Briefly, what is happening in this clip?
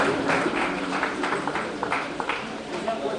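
Audience applause dying away to scattered individual claps, with voices murmuring underneath.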